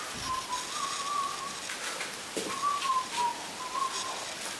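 A person whistling a slow, wavering tune softly in two short phrases. A few faint clicks come between them.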